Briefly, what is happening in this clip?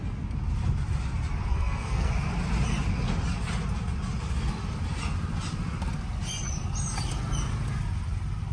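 A motor vehicle's engine running with a steady low hum.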